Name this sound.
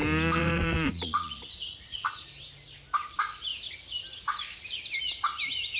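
farm animals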